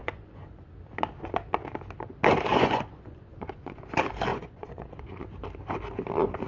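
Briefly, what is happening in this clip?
A paper bag being crinkled and torn open by hand: scattered crackles.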